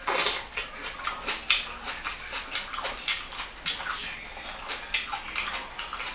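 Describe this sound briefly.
Close-up mouth sounds of a person chewing soft food with the mouth open: wet smacks and irregular clicks all through.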